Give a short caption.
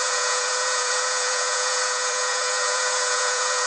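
Vacuum cleaner running steadily: a constant rush of air with a steady motor whine, holding the same pitch and level.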